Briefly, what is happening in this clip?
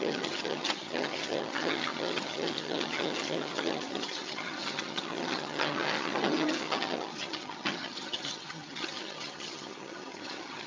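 Steady rain falling.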